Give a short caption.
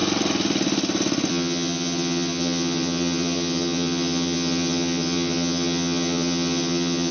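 Kolm 65 single-cylinder four-stroke gas engine running on a test stand with its propeller spinning. It runs steadily at a higher speed.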